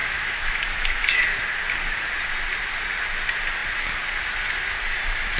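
Steady hiss of a recording's background noise, with a few faint clicks scattered through it.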